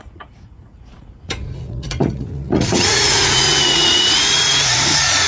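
A few light knocks, then a power drill runs steadily for about three seconds with a high whine, driving into the wood of a bench.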